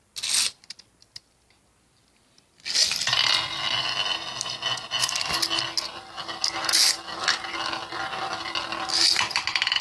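Two Beyblade Burst spinning tops, Lost Longinus and Victory Valkyrie, land about two and a half seconds in and spin on a glass lid stadium. Their tips scrape and rattle with a steady whirring hum, and sharp clacks come as they collide, loudest twice in the second half. The spinning stops near the end.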